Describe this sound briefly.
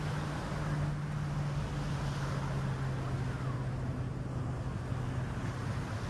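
A low engine hum.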